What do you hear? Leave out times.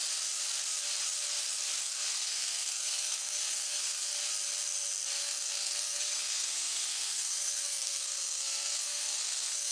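Hand-held electric angle grinder running with a sanding disc, sanding the edges of small aluminium parts. A steady whine that wavers slightly as the work is pressed on, over a harsh high hiss of abrasive on metal.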